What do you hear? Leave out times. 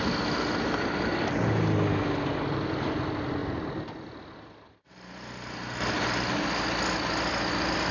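Tractor engines running under load as they move a heavy house, their pitch shifting as the drivers change throttle.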